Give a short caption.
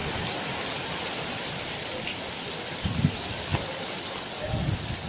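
Heavy wind-driven rain pouring down in a steady hiss.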